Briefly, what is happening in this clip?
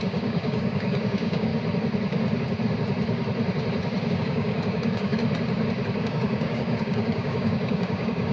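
Ride-on battery-powered miniature steam locomotive running along its track.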